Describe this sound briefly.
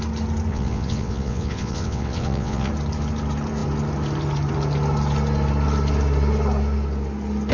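Tap water running and splashing while a whole fish is rinsed by hand at a sink, with small wet clicks and handling noises.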